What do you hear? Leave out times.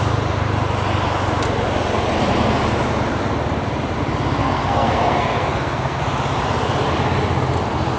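Motor scooter riding at town speed, heard from the handlebar camera: a steady low engine hum under road and wind noise.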